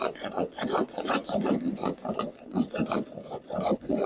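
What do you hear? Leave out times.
Hand-milking a cow.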